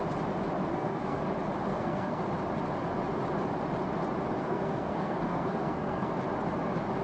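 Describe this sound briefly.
Steady cabin noise of a Boeing 777-200 in cruise: engine and airflow rush heard inside the cabin, even and unchanging throughout.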